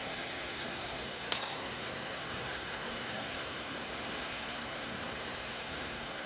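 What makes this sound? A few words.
brazing torch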